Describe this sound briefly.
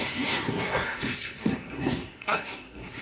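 Indistinct voices with scattered short knocks and scuffs.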